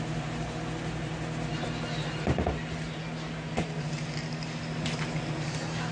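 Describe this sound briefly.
Chicken wings being tossed by hand in seasoned flour in a plastic bowl, with a few sharp knocks as the bowl is handled.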